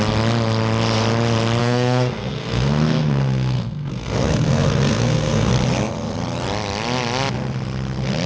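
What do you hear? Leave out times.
Compact demolition derby car's engine revving up and down again and again as the car accelerates and backs off.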